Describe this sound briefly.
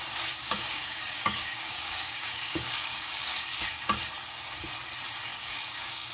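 Pork frying in chili-curry paste in a nonstick pan, a steady sizzle, with wooden spatulas scraping and knocking against the pan as it is stirred now and then.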